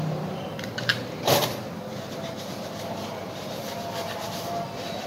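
Small objects handled at close range over a faint steady hum: a sharp click about a second in, then a short, louder rustle or scrape just before one and a half seconds in.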